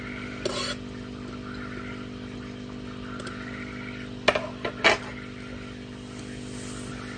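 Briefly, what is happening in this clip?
Several sharp clicks of metal aquascaping tweezers tapping the glass and the granular aquarium soil.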